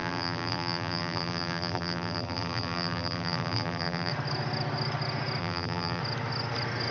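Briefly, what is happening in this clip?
Diesel locomotive's engine running with a low, steady drone that slowly fades as the train pulls away. An even, pulsing insect chirp keeps on throughout.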